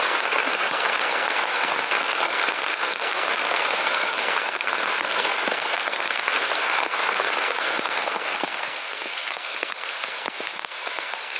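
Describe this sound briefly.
Steady rain falling, with many distinct drops striking a surface.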